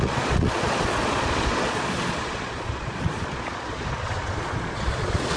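Small sea waves breaking and washing up a sandy beach in a steady hiss, with gusts of wind rumbling on the microphone.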